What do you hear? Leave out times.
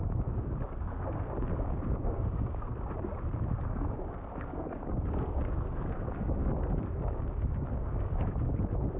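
Wind buffeting the microphone, a steady loud rumbling noise, while out on the water in an inflatable kayak, with a few short faint ticks or splashes.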